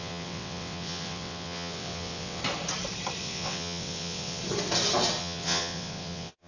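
Kitchen handling sounds: a few light clicks and clinks of utensils or spice containers, then a louder scraping rustle about four and a half seconds in, over a steady low hum. The sound drops out briefly near the end.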